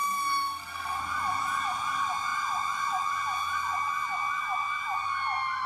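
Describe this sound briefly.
Fire apparatus siren wailing, sweeping slowly up and down in pitch.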